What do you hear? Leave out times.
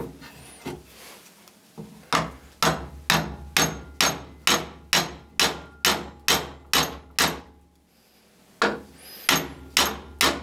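A hammer strikes a steel pin set through a cleaver's wooden handle, riveting it over a washer.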